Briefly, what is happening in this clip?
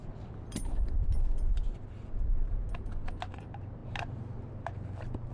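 Gear being handled in a soft fabric tool bucket: scattered sharp clicks and light metallic rattles, with fabric rustling.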